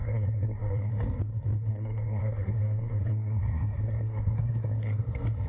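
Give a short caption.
Steady, loud low rumble picked up by a handlebar-mounted GoPro Hero 2 on a moving bicycle, riding along wet city streets.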